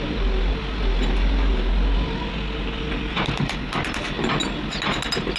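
Metal parts of a small electric motor being handled: quiet at first, then from about halfway in a quick run of irregular metallic clinks and taps as the steel motor body is set down and a ring spanner goes onto the nut at its end.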